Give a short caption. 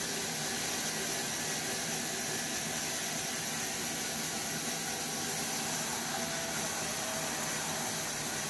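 A sawmill's vertical band saw and its machinery running with a steady, bright noise and no clear pitch.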